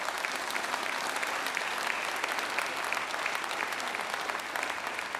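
A large crowd applauding: a dense patter of many hands clapping that swells quickly at the start, holds steady and thins out near the end.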